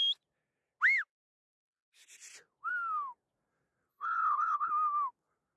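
A shepherd whistling with the mouth at a grazing flock, four separate whistles in all. The first is long, high and level, the second short, rising and falling, the third falls in pitch, and the last is longer and warbling. A short breathy hiss comes between the second and third.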